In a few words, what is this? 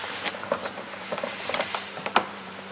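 ratchet wrench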